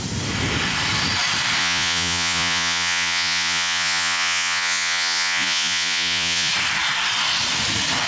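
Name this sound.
steam locomotive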